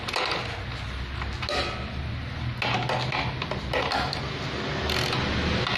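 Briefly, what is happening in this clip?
A ratcheting wrench clicking in quick runs of clicks as it tightens the mounting bolts of a sewing machine servo motor's bracket.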